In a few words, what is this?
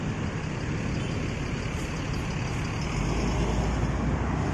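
bus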